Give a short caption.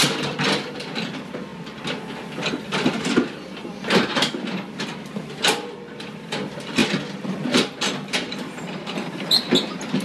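Tracked excavator's diesel engine running under load, with irregular metal clanks and knocks from the arm and bucket as it works.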